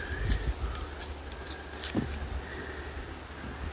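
Small metal items jingling and clinking as they are handled, mostly in the first second, with a few lighter clinks after.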